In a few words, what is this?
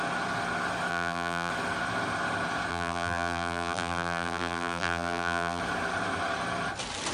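machine drone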